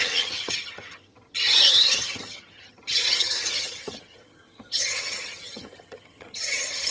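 SodaStream soda maker carbonating a bottle of cold water: five hissing, buzzing bursts of CO2 as the top button is pressed and released, each fading over about a second, then a sharp click near the end.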